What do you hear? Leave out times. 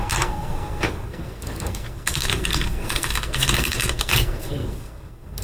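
Typing on a computer keyboard.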